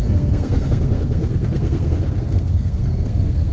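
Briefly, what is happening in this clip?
Steady low rumble of road and wind noise from a moving vehicle, recorded on board as it travels at speed.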